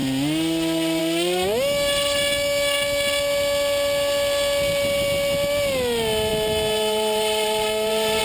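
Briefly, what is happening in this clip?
Electric motor and propeller of a small foam RC wing, picked up loud and close by a camera mounted on the wing.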